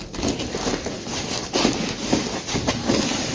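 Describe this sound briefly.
Rustling and crinkling of a soft foam-plastic protective wrap bag being handled and pulled off a NAS enclosure, with a few louder swishes.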